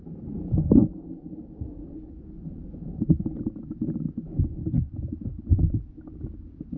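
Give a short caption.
Muffled rumble picked up by a submerged camera, with irregular dull knocks and bumps.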